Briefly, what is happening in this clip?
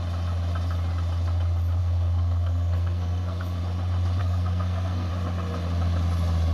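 Heavy diesel engine of earthmoving machinery running steadily.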